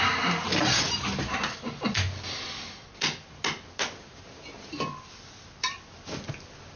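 Clothing rustling and shuffling as a man sits down on a metal-framed bed, then several sharp clicks and light knocks from small objects being handled, three close together about three seconds in and a few softer ones after.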